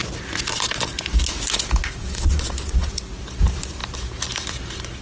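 Fingernails picking and scratching at a small square of cling-mount adhesive sheet, trying to lift its paper backing: scattered light crinkles and clicks, with a few soft bumps in the middle.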